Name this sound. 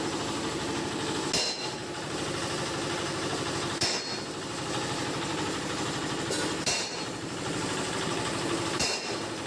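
hammer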